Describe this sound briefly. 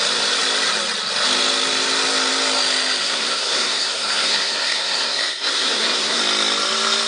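Corded electric jigsaw cutting a curve through a plywood sheet. The motor whine starts a moment in and runs with the pitch shifting as the blade works the wood, with two brief dips.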